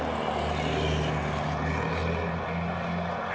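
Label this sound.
truck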